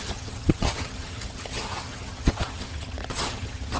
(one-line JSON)
{"title": "path of seasons, Piramida, Maribor - ice-crystal", "date": "2013-12-18 20:31:00", "description": "white fog, full moon, meadow covered with frozen carpet", "latitude": "46.57", "longitude": "15.65", "altitude": "385", "timezone": "Europe/Ljubljana"}